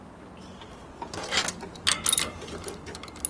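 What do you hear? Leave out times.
Hand tools and metal clutch parts clinking and tapping while a motorcycle clutch is worked on. The clinks come in scattered clusters with quieter spells between.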